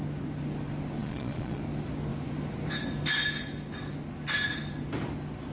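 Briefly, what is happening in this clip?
Steady low mechanical hum of room machinery such as refrigeration or air conditioning.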